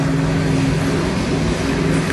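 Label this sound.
hum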